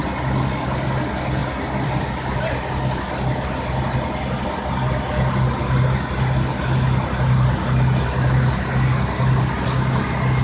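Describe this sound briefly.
Heavy diesel vehicle engine running steadily with an even, rhythmic low throb.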